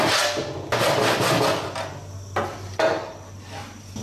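Sharp wooden knocks as the partly sawn-out waste pieces are knocked out of a wooden stair stringer, a few blows with a pause between them.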